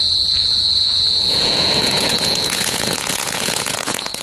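Coronation-brand chitput firecracker going off: a hiss builds about one and a half seconds in, then about three seconds of rapid crackling pops that stop near the end.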